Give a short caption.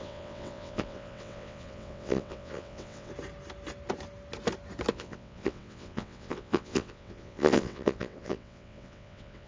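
Irregular metallic clicks and clinks of hand tools against the intake parts of a Honda Foreman ATV being unbolted, over a steady faint hum.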